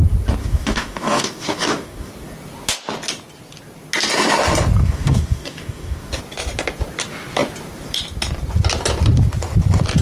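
Irregular sharp clicks and small snaps as the probe from a charged capacitor bank is jabbed at the pins of a CRT deflection coil, with a hissing crackle lasting about a second around four seconds in. The coil has no continuity left, so the bank never makes a proper discharge bang.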